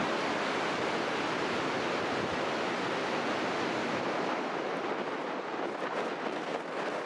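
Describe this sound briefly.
Nor'easter storm surf: heavy waves breaking and washing in as a continuous, steady rush of white water, with wind noise on the microphone.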